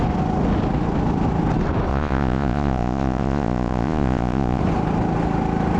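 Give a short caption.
Go-kart engine running hard on track, its pitch wavering up and down as the driver lifts and accelerates.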